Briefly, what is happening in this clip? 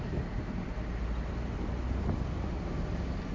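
Beijing Jeep driving along a city street, its engine and tyres making a steady low rumble.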